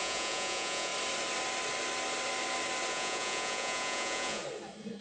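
Handheld hairdryer blowing, a steady rush of air with a thin whine under it, switched off about four seconds in and spinning down.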